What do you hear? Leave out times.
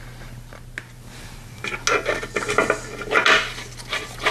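Scattered metal clinks, taps and short scrapes of a spanner working the drain plug out of a motorcycle oil tank.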